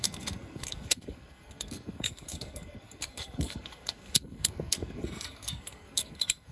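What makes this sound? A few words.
wire tensioner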